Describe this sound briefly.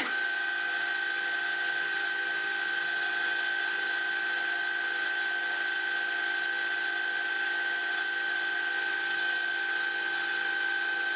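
CQ9332A bench lathe running at a steady speed, its motor and gear train giving a constant high whine.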